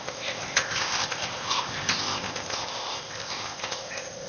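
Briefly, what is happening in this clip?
Cardboard retail box of an external hard drive being opened by hand: scattered sharp clicks and taps with rustling of cardboard and plastic packaging.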